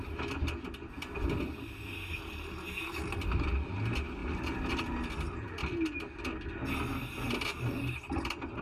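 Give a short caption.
Off-road vehicle's engine revving up and down in repeated bursts as it climbs a steep rocky hill, with scattered sharp knocks and clatter throughout.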